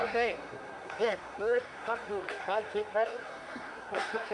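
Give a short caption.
Ice hockey arena sound: voices carry throughout.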